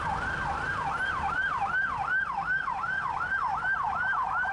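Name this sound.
police siren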